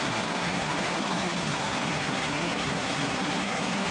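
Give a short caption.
Steady rushing of hose and ladder-pipe water streams spraying onto a burning house, over the low drone of fire engines running their pumps.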